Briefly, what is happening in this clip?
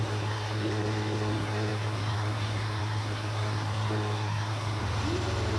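HOT7000-series diesel railcar idling with a steady low engine hum.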